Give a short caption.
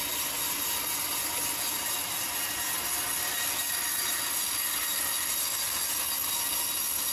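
Band sawmill blade cutting lengthwise through a large teak log, a steady high-pitched whining hiss of steel in wood.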